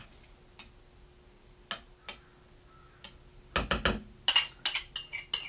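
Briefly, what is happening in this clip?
A spoon scraping and tapping against a small bowl while spooning out a ketchup topping: a few scattered clinks.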